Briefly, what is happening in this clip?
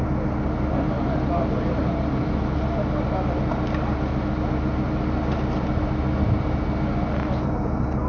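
Steady hum of an aerial ladder fire truck's engine running, with faint voices over it.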